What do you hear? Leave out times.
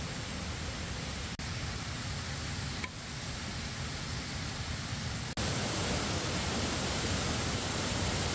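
Steady rush of a shallow mountain stream.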